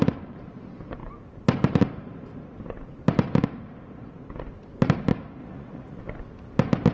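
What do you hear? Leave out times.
Aerial firework shells bursting in a continuous barrage.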